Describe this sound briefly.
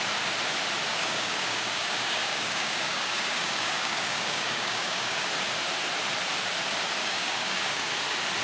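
Small waterfall pouring off a rock ledge into a pool: a steady, even rush of falling water, mostly hiss with little low rumble.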